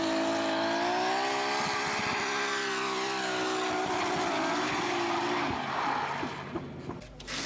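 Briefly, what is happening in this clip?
BMW E30 drift car on track: the engine revs rise and fall again and again as it holds a drift, over the hiss of spinning, squealing tyres.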